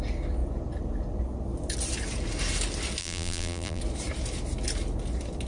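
Close-up chewing of a crunchy fried Popeyes spicy chicken sandwich. A run of crisp crunching starts about two seconds in and lasts a few seconds, over a steady low hum.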